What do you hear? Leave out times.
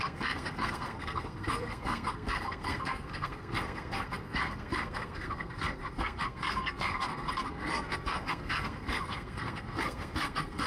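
Indian Railways freight train of BOXN open wagons passing close by, its steel wheels clattering on the rails in a dense, rapid, unbroken stream of clicks and knocks.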